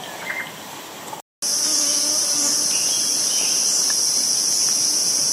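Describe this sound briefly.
Tropical forest insects droning in a steady, high-pitched, unbroken chorus.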